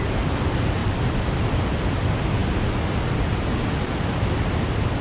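Steady rush of water pouring through the dam's gates, an even noise with no breaks.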